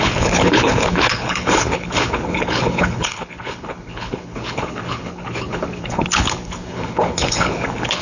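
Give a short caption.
Close-miked eating: chewing, sips of soup from ceramic bowls, and chopsticks clicking and scraping against the dishes, with a faint steady low hum underneath.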